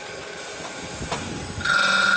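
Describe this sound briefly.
A turret lathe turns a cast aluminium motorcycle wheel hub: the spindle runs steadily while the cutting tool squeals against the metal. Louder screeching bursts come and go.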